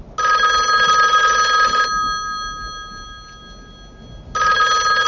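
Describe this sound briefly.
Push-button desk telephone ringing.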